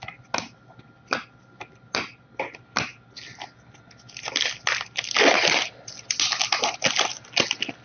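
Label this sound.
trading cards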